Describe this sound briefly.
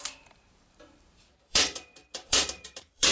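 Cordless drill drilling into the sheet-steel frame of a PC case, its motor running in several bursts with short stops and a steady whine. Before the drill starts, a quick string of sharp metal clicks and knocks.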